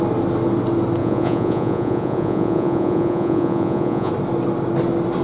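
Steady electrical hum of a row of running vending machines, one low droning tone over a faint whir, with a few light ticks.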